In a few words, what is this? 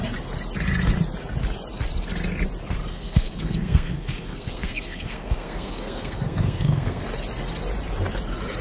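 lion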